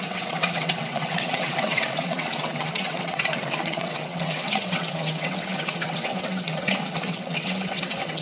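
Otak-otak, a tapioca-flour batter cake with dried shrimp and vegetables, deep-frying in hot oil in a wok: steady sizzling and bubbling, full of small crackles, over a low steady hum.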